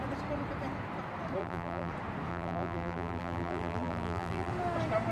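Several people talking to one another, over a steady low background hum.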